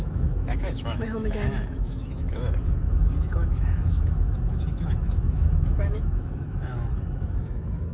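Steady low road and engine rumble heard inside a moving car's cabin, swelling a little midway, with low voices talking over it.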